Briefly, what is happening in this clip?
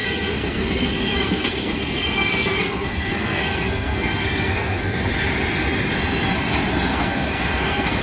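Union Pacific double-stack intermodal freight train rolling past: a steady, loud rumble of the container well cars' wheels on the rails.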